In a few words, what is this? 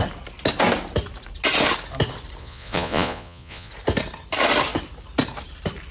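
knocking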